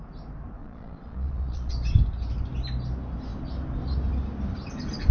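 Small birds chirping in short, quick calls again and again over a low steady rumble, with a dull knock about two seconds in.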